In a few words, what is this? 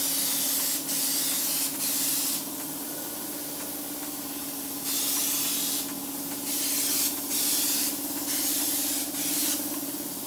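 spray gun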